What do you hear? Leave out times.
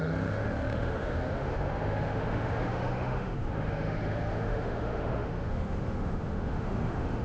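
Yamaha MT-07's parallel-twin engine accelerating.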